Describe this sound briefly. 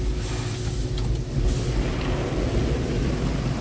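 Automatic car wash tunnel heard from inside the car: a steady low rumble of the wash equipment as foam and water sheet over the windshield.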